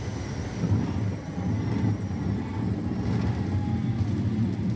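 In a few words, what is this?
light aircraft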